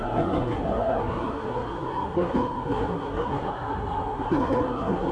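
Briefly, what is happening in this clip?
E501 series electric train's original Siemens GTO VVVF inverter and traction motors, heard from inside the motor car: several whining tones fall slowly and steadily as the train slows under braking. Wheels click irregularly over rail joints.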